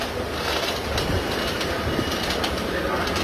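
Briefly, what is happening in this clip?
Hurricane wind gusting with driving rain, loud on the phone's microphone and rising and falling from moment to moment.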